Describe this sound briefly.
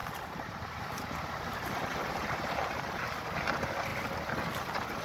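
Tractor engine running steadily under load while pulling a two-furrow mounted plough through stubble, with wind on the microphone. A few sharp knocks cut through.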